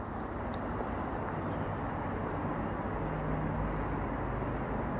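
A train going by: a steady rumble and rail noise that builds over the first second and then holds, with a low engine hum and a brief high whine about two seconds in.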